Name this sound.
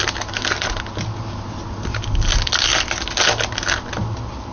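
card pack wrapper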